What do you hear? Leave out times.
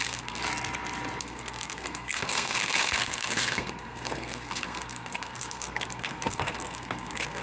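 Plastic shrink-wrap being picked at, torn and peeled off a DVD case by hand: irregular crinkling and crackling, with a couple of sharp clicks.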